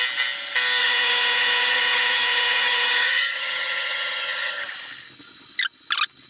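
Milling machine's indexable face mill cutting a steel plate held in a vice, giving a steady high ringing whine of several pitches. The cut gets quieter about three and a half seconds in and dies away by about five seconds, followed by two short clicks.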